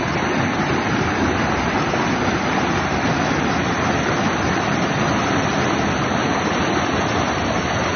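Waterfall rushing: a steady, dense wash of falling water.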